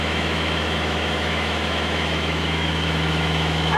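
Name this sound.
dog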